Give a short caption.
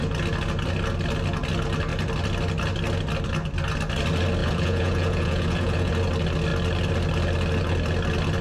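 1970 Dodge Challenger's 440 V8 being cold-started.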